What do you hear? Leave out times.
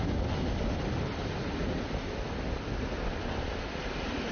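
Rough storm surf breaking on the shore and crashing over rock ledges, a continuous rushing with a deep rumble, with wind buffeting the microphone.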